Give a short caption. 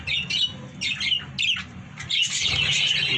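A colony of budgerigars chattering.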